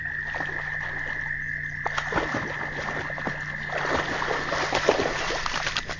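German shorthaired pointer swimming in a pond, the water lapping and splashing around it, then splashing heavily through the shallows as it bounds out onto the bank in the last couple of seconds. A steady high frog trill sounds behind the splashing.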